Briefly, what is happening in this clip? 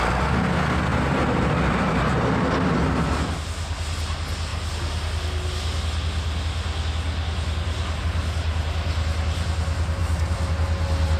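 Large wheel loader's diesel engine running under load.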